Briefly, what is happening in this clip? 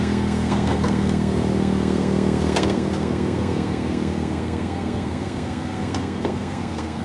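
Caterpillar 320D tracked excavator's diesel engine running steadily while the machine digs and swings its arm, with a couple of brief sharp clanks.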